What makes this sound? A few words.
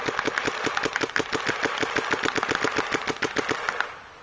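paintball gun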